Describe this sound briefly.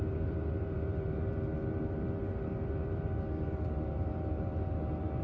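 Airbus A319 jet engines droning steadily, heard from inside the cabin: a heavy low rumble under a set of steady engine tones.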